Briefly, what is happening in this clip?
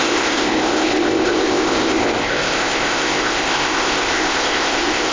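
Jigsaw mounted upside down under a homemade bench table, running steadily as a laminated particleboard strip is fed through its blade.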